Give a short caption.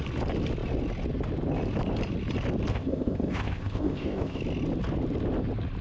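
Wind buffeting a mountain biker's action-camera microphone, over the steady rattle and knocks of the bike rolling over dirt singletrack. A thin, higher whir comes and goes several times.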